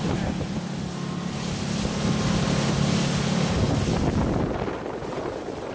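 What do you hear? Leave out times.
Motorboat engine droning steadily at cruising speed, with wind buffeting the microphone and water rushing past the hull.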